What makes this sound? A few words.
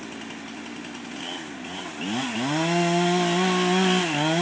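chainsaw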